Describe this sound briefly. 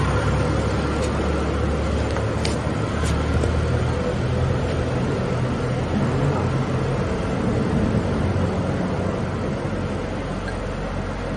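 CNC lathe running: a steady machine drone with a few faint held tones.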